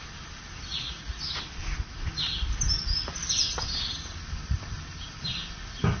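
Small birds chirping faintly, short high chirps about once a second, with a quick run of falling higher notes about three seconds in. A soft knock near the end.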